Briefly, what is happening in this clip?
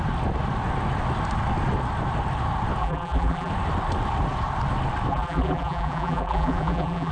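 Steady wind noise on a road bike's action-camera microphone riding at about 24 mph, mixed with tyre and road noise.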